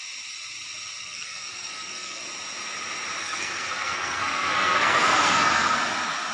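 A car passing close by on a paved road: its tyre and engine noise swells over several seconds, peaks about five and a half seconds in, then fades.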